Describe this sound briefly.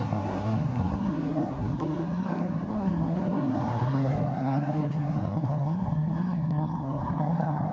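GAZ-53 trucks' V8 petrol engines revving hard under racing load on a dirt autocross track. The pitch climbs and drops over and over as the drivers go through the gears and lift off.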